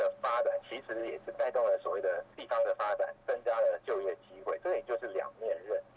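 Speech only: an interviewee talking without pause, with a faint steady low hum underneath.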